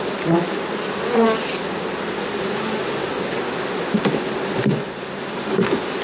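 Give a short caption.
Honeybees buzzing steadily around an open hive, with single bees flying close past in rising and falling pitch.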